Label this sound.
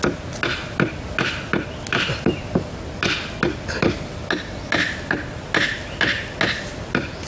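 hammer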